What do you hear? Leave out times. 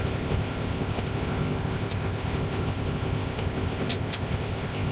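GE-A class diesel-electric locomotive standing with its diesel engine idling: a steady, even engine rumble with a low hum, with faint sharp clicks now and then.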